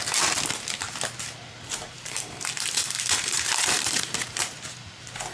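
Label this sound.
card pack wrapper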